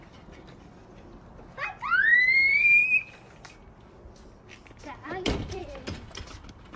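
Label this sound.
child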